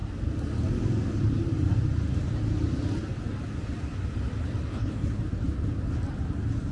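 Low rumble of Harley-Davidson motorcycle engines idling and moving slowly in street traffic, swelling from about a half to two and a half seconds in.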